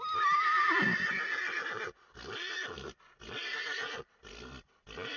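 A horse whinnying. It opens with a loud neigh carrying a high quavering note, breaks into several shorter pulsing calls, and the quavering note returns near the end.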